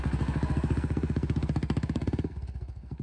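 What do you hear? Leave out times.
A motorcycle engine running loud with a fast, even pulsing beat.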